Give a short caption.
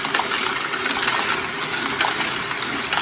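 LEGO Great Ball Contraption stepper modules running: many small plastic balls clicking and clattering against plastic bricks as they are stepped up and drop down the stairs, over a steady hum from the motor-driven mechanisms.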